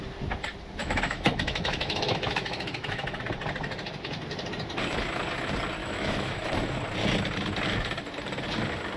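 Cockpit sailboat winch being cranked with a winch handle, its pawls giving a rapid run of clicks, over a steady rush of wind and sea.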